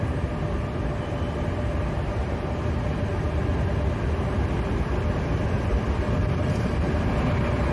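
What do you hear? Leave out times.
NS intercity electric train running past the platform.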